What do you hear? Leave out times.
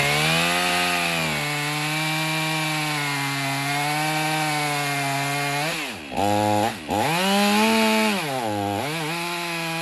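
Stihl 500i chainsaw, a fuel-injected two-stroke, with a 28-inch Cannon Duralite bar cutting through dry beech logs at full throttle. The engine note sags and recovers repeatedly as the chain loads in the wood.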